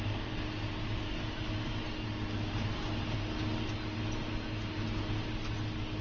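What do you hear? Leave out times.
John Deere tractor engine running with a steady drone, heard from inside the cab while pulling a subsoiler through the field.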